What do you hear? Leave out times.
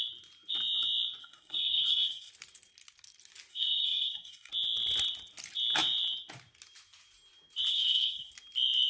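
A sharp click as a Notifier pull station is pulled.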